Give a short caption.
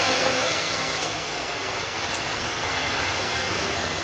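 Passenger train passing close along the platform.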